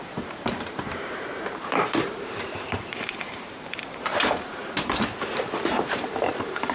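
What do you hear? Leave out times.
Handling noise: scattered light knocks and clicks as an e-reader in a leather cover is set down on a wooden desk and handled.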